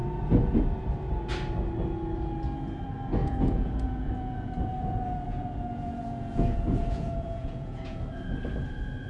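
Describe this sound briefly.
Cabin sound of an ET127 series electric train slowing into a station: the motor whine falls slowly in pitch as it brakes, over a low rumble with scattered rail clunks.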